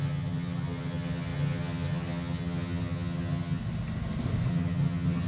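A sportfishing boat's engines running with a deep, steady hum over wind and water noise, growing a little louder near the end.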